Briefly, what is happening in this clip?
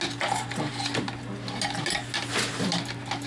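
Desk lamp being handled, with a dozen or so irregular sharp clicks and metallic clinks as its switch is worked to get the dead light back on. A steady low hum runs underneath.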